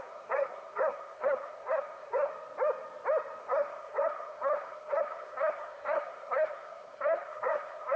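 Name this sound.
dog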